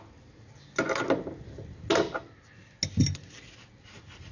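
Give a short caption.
Seat-belt mounting hardware, a steel bolt, washers and the belt's metal anchor plate, clinking and rattling in irregular clicks as it is handled and threaded in by hand.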